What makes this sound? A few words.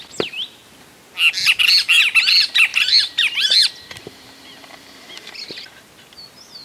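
turkey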